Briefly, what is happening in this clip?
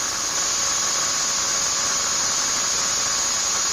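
Angle grinder running at a steady high-pitched whine while a small metal ring is held against it and ground down.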